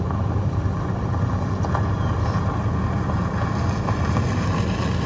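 Steady low rumble of a vehicle's engine and running noise, heard from inside the cab.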